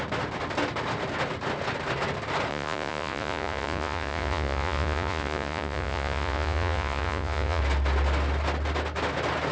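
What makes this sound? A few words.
rain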